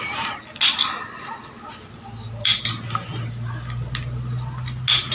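Scissors snipping through the ties that bind a coil of plastic weaving wire: a few sharp snips spaced a second or more apart, with light rustling of the wire between them.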